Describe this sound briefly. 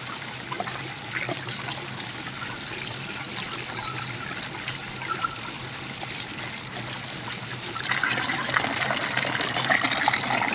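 A stream of water pouring into a basin of water while hands swish and lift bunches of papaya flowers and takokak greens in it, splashing.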